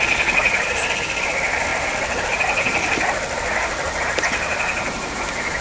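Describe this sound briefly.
Frogs croaking in a chorus.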